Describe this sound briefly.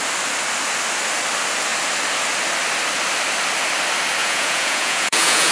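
Waterfall: steady rushing of falling water.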